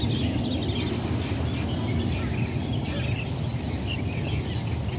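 Outdoor ambience: a steady low rumble with many small birds chirping high and briefly throughout.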